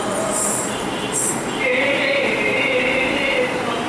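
Odissi dance accompaniment: bright metallic strikes a little under a second apart in the first half, then a voice holding one long sung note for about two seconds.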